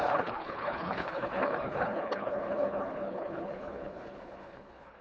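Car collision heard from inside the dash-cam car: a loud impact right at the start, followed by a sustained noisy sound with a faint steady tone that slowly fades away over about five seconds.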